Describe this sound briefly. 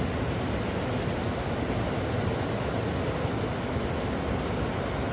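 Ocean surf breaking and washing over a flat sandy beach: a steady rushing noise.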